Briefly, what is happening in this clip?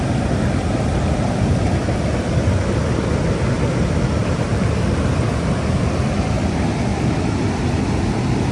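Water rushing over a series of small rock cascades.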